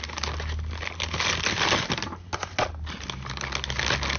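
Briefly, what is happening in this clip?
Clear plastic packaging bags crinkling and rustling as hands handle them and pull paper punches out, with a couple of sharper clicks.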